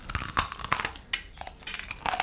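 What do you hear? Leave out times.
Close-miked biting and chewing of a fried chicken lollipop.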